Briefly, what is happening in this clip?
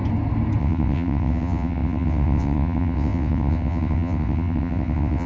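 Steady low rumble of a car idling, heard inside the cabin, with a few faint small clicks as food is handled.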